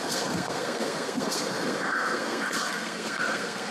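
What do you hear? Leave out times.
Steady rain falling.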